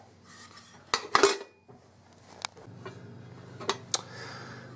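Metal clinks of a lid and a soldier's mess tin being handled: a few sharp clicks, two close together a little after a second in and others near three and four seconds.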